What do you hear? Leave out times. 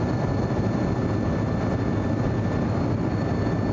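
Avro RJ85's Honeywell LF507 turbofan engines heard from inside the cabin beside the engine during the take-off roll.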